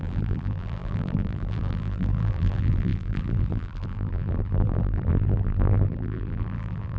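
Wind buffeting the camera microphone: a low, uneven rumble that swells and eases.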